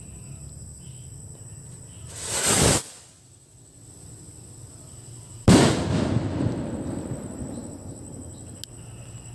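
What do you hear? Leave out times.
Insects chirping steadily.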